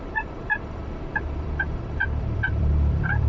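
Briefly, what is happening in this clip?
Turkey clucks.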